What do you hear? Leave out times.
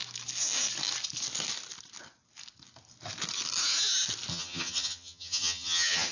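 Plastic shrink-wrap being torn and peeled off a board game box, crinkling and tearing in several bursts with short pauses between them.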